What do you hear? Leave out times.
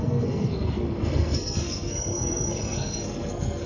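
Interior of an RTS city bus under way.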